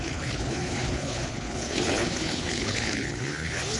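Several motocross bikes racing on the track, their engines overlapping and revving, rising and falling in pitch as they accelerate and ease off.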